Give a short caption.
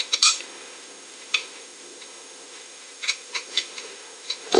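Scattered clinks, taps and knocks of hard objects being handled around a sink drain connection under a sink while it is tightened.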